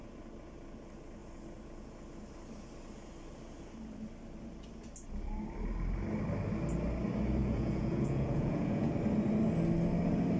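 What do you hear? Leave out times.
City bus heard from inside the passenger cabin: a low rumble while it stands.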